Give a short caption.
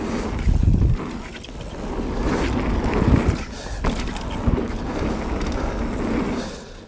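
Mountain bike riding a dirt pumptrack: tyres rolling on packed dirt, with frequent knocks and rattles from the bike over the bumps, dropping away briefly a few times.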